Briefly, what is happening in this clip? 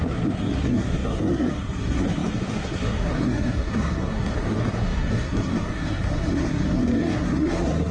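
Off-road dirt bike engine running under load on a trail ride, rising and falling with the throttle.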